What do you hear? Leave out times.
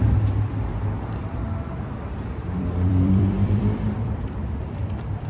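A car drives past close by on the street.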